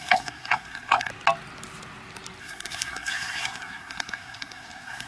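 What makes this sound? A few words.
stake hammering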